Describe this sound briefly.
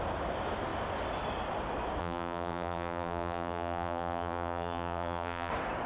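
Diesel freight locomotive CN 3117 approaching slowly with its train, a steady engine rumble under an even wash of noise.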